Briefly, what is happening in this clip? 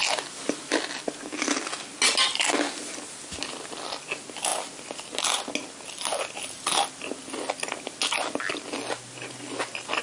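A person eating close to the microphone: chewing and biting on rice cakes and fish cake in a thick spicy cream sauce.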